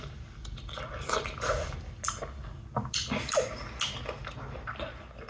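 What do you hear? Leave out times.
A person chewing and biting mango pieces, mouth noises close to the microphone.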